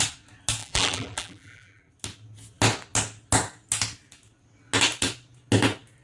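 Sweet corn kernels popping and crackling as the cob roasts directly over a gas burner flame: a run of sharp, irregular cracks, with a couple of short pauses.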